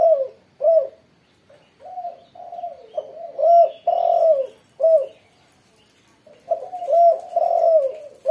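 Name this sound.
dove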